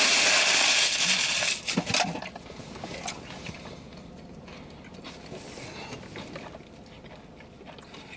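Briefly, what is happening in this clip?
Eating noises: faint crackles and clicks of chewing and handling food.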